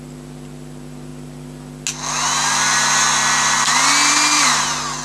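Heat gun switched on with a click, its fan motor blowing with a faint whine. A second click about two seconds later raises the motor's pitch, as at the higher speed setting, and it is switched off and spins down near the end. The gun is running normally again after its broken heating-element wire was rejoined.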